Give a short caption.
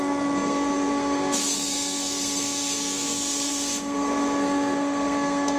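Cabinet sandblaster running: a steady, loud hiss of compressed air and abrasive blasting against a small metal part, over a steady hum.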